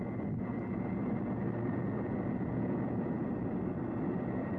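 Michelin 'Mille Pattes' ten-wheeled tyre-test vehicle driving at speed, its two rear-mounted Chevrolet 350 V8 engines and tyres making a steady running noise that grows slowly louder as it approaches.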